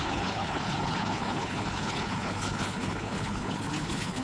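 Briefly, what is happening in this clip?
Heavy diesel earthmoving machinery running with a steady engine note.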